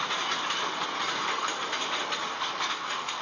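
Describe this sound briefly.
Empty peat wagons of a narrow-gauge industrial train rattling and clattering as they roll past over the rail joints, a dense run of clicks and knocks.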